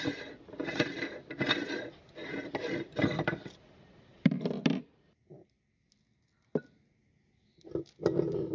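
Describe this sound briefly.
Metal meat grinder being taken apart by hand: the ring, cutting plate and blade scrape and clink against the barrel in several bouts of clattering, with short pauses between.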